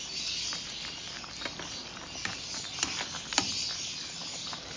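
Tomato-sauce stew simmering in a pan with a steady hiss and small pops, while a spoon clicks against the pan a few times.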